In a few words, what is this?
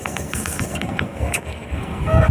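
rooster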